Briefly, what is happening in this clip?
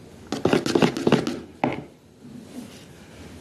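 Knocks and clatter of kitchen utensils and containers being handled, in short clusters with quieter gaps between.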